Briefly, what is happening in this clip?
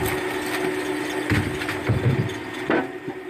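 Screw-type cone log splitter driving its threaded cone into pine rounds: the machine hums steadily while the wood splits with repeated sharp cracks and splintering.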